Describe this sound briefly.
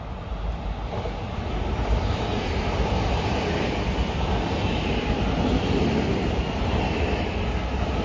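Electric passenger train running along the track beside the platform.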